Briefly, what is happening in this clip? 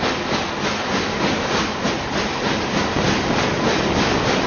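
Passenger train running on steel rails, its wheels clicking rapidly and evenly over the track. The noise is loud and harsh while the train is inside a tunnel.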